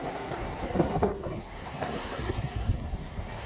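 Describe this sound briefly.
Electric commuter train running past on the tracks: its motor whine rises slightly in pitch.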